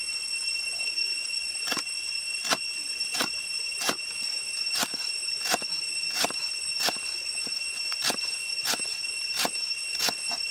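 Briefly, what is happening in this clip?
Cleaver chopping vegetables on a wooden chopping block.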